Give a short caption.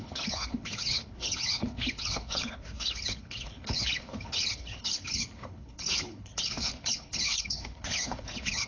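Baby parrot chick begging while being spoon-fed hand-feeding formula.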